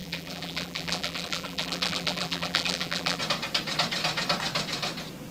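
A cat scratching and pawing rapidly at a kitchen drawer, its claws making a fast run of light scratching clicks. The clicks stop briefly near the end.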